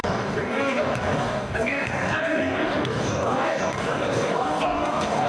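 Basketball game sound in a gym: the ball bouncing on the hardwood floor, sneakers squeaking and players calling out, echoing in the large hall.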